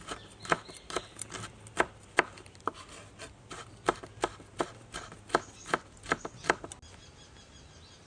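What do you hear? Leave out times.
Kitchen prep sounds.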